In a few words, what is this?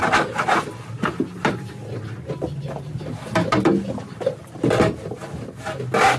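shovel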